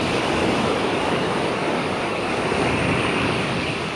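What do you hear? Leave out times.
Ocean surf.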